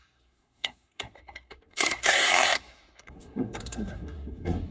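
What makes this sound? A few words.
ratchet wrench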